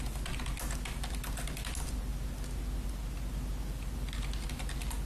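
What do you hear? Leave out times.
Typing on a computer keyboard.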